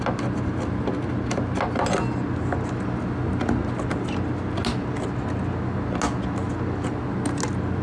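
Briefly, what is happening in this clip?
Irregular sharp clicks and light knocks of hands handling desktop PC parts, the CPU heatsink-and-fan assembly and the memory modules, on the motherboard in its steel case.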